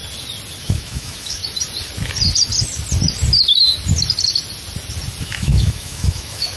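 Wind buffeting the microphone in uneven low gusts, with a few short high bird chirps in the middle.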